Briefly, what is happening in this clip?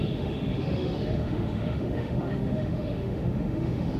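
Busy street ambience: a steady low rumble of traffic and idling three-wheeler auto-rickshaws, with crowd voices around.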